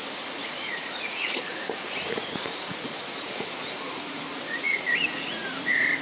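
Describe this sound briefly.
Outdoor garden ambience.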